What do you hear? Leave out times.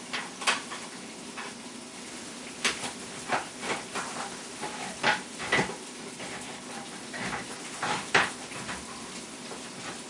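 Irregular metallic clicks and clinks, some in quick pairs, as a small can of evaporated milk is opened and handled with kitchen utensils.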